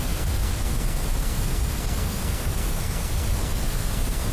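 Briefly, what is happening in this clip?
Steady white noise: an even, unchanging rush with no other sounds.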